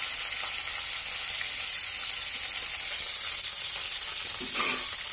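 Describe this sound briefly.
Scattered light clicks of utensils.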